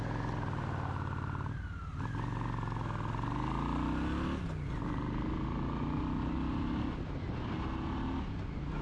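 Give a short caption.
Honda Shadow 750 ACE's V-twin engine running at road speed, heard from the rider's seat with wind rushing past.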